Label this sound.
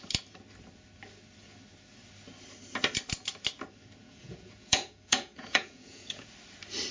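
torque wrench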